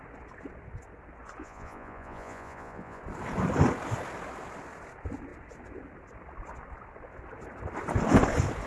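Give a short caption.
Small sea waves washing against shore rocks.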